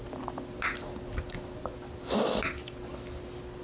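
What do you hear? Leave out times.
Chewing and mouth sounds of someone eating soft, sauced carne asada fries.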